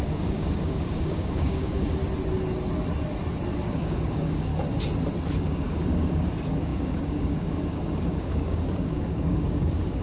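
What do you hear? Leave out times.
Ride noise inside a moving ZiU-682G-016.02 trolleybus: a steady low rumble from the running gear and road.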